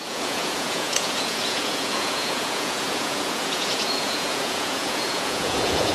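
Steady outdoor ambience, an even hiss, fading in from silence at the start and growing a little louder near the end. A few faint, short, high-pitched chirps sound over it.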